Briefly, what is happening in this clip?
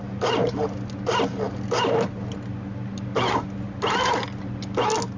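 Paper shredder converted into a plastic grinder, run in short pulses, its cutters crunching and cracking small failed 3D-printed plastic parts in about nine quick bursts. The pulsing is how the crowded load is kept from jamming.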